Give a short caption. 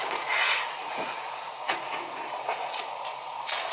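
Pages of a photobook turned by hand.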